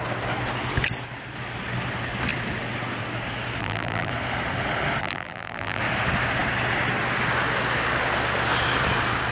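City street ambience: a steady wash of traffic noise with a low hum, broken by a sharp click with a short metallic clink about half a second in and another sharp click a little past the middle.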